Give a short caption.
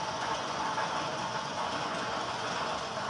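Spray-painting equipment running steadily: a workshop air compressor with the hiss of a gravity-feed spray gun.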